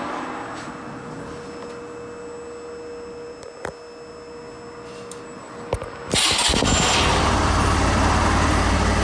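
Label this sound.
scooter engine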